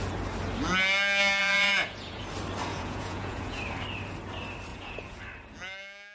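Holstein calf bawling: one loud call lasting about a second, starting about a second in, and a second, fainter call near the end.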